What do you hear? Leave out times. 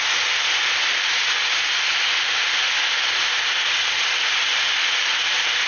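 Food sizzling steadily in a hot frying pan as the makhlama cooks, with occasional knocks as it is stirred.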